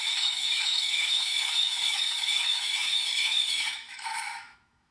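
Hand-cranked piston ring gap filer, its abrasive wheel grinding the end of a top compression ring steadily to widen the ring gap. The grinding stops about three and a half seconds in, comes back for one brief turn, and cuts off about four and a half seconds in.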